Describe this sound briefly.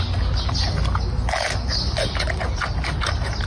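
Giant panda chewing a bamboo shoot: rapid, repeated crunching bites.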